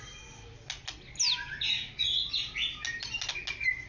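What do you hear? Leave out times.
White-rumped shama singing in bursts of varied, fast whistled phrases with short pauses between them, mixed with sharp clicking calls.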